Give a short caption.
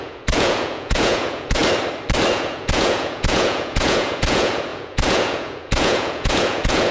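A 5.56 mm AR-15-pattern carbine firing a long string of single semi-automatic shots, about thirty of them. Each crack rings off sharply.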